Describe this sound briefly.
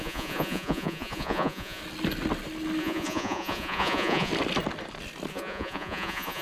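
Downhill mountain bike ridden fast down a rocky trail, heard from a GoPro on the rider: wind rushing on the microphone over tyre noise, with the bike rattling and knocking on the rough ground.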